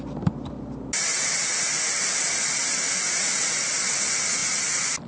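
Steam hissing out of the pressure release valve on the lid of a 2-quart Cook's Essentials electric pressure cooker, venting the pressure after cooking. A loud, steady hiss starts suddenly about a second in and cuts off about four seconds later.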